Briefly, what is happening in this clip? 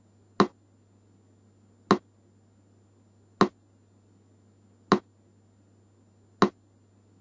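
Metronome ticking slowly and evenly.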